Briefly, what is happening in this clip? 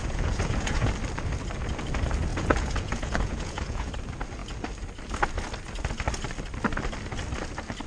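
Mountain bike riding fast down a rocky dirt singletrack: tyres rolling and crunching over stones and roots, with frequent sharp rattles and clacks from the bike over a steady low rumble.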